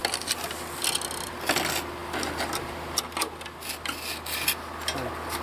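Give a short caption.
Irregular hammer knocks and metal clinks at the foot of a column formwork box as the steel bracing wire is fixed.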